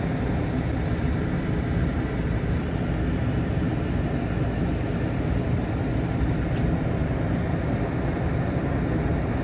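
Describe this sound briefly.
Steady rumble and hiss of a vehicle's engine and running noise, heard from inside the car's cabin.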